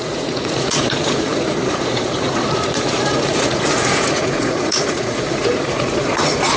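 Chicken pieces cooking in a steel wok over a gas burner, giving a steady sizzle, with a few sharp clinks of a metal spoon against the pan.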